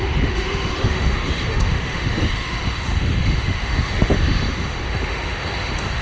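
Jet engines of a taxiing Boeing 747 freighter running at low power: a steady whine with a few thin high tones over an uneven low rumble.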